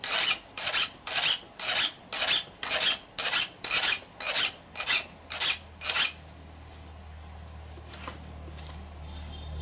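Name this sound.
file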